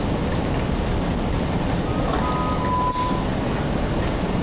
Lonely hospital corridor with patients chiming for help, Houston, Texas
Roaming the hallways of Memorial Hermann Hospital after midnight, encountering lone walkers supported by I.V. rigs; doctors and nurses wheeling gurneys along, patients chime for their nurses from their rooms. Elevator doors opening/closing, people talking, shoes squeaking, A/C blowing.
Tascam DR100 MK-2 internal cardioids